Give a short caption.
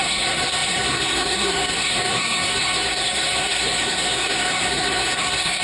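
Onboard whine of an FPV model plane's electric motor and propeller, a steady pitched tone over rushing wind noise.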